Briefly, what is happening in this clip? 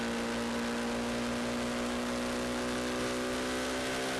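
Dirt bike engine heard from a mount on the bike, revving up and shifting up through the gears.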